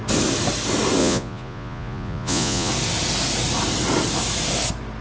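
Gravity-feed paint spray gun hissing in two trigger pulls: a short burst of about a second, then a longer pass of about two and a half seconds, each cutting off sharply when the trigger is released.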